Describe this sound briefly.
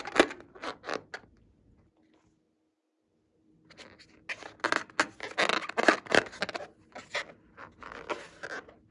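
Hands handling a filled latex balloon: the rubber rubbing and scraping against the fingers in quick, scratchy strokes.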